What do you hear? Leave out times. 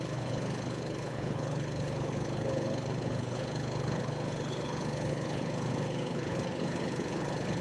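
Heavy diesel truck engine running steadily at low revs, a low continuous hum.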